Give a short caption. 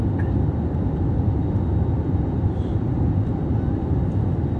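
Cabin sound of an Airbus A320-family airliner on final approach: a steady engine and airflow hum.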